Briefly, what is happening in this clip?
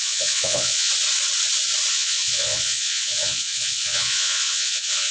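Rice vermicelli stir-frying in a wok.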